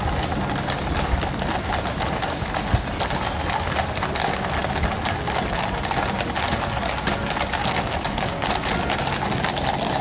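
Hooves of a column of Household Cavalry horses walking on wet tarmac, many overlapping strikes making an irregular clip-clop.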